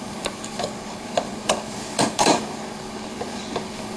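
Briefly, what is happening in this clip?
Irregular clicks and taps of a screwdriver on screws and of hard plastic casing being handled and pried while a Panasonic KX-TC1001 cordless phone base station is taken apart.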